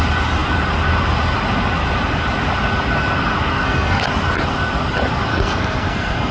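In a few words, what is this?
vehicle horn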